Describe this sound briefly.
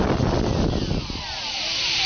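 Quadcopter drone's rotors heard from the aircraft itself, loud while it hovers low over the ground.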